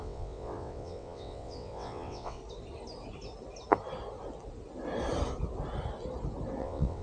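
Outdoor ambience with small birds chirping in short high notes, two sharp clicks about two and a half and three and a half seconds in, and a brief rush of noise about five seconds in.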